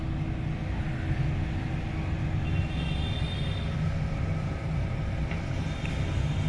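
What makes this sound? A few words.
rumble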